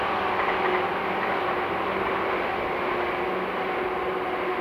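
Seibu 2000 series electric train running at speed along the line: a steady rumble of running noise with a few faint steady tones over it.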